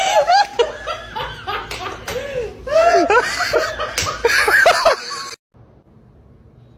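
A person laughing hard in a string of short, pitched bursts, with a few sharp knocks mixed in; it stops abruptly about five and a half seconds in.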